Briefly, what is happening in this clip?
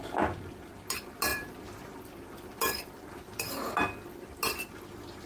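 Metal spoon and fork clinking and scraping against a ceramic plate while tossing chopped boiled vegetables in a mayonnaise dressing.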